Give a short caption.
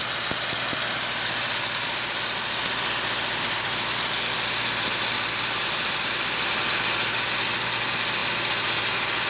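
Two E6010 stick-welding arcs on a steel pipe, crackling and hissing steadily without a break, over the steady drone of a running engine.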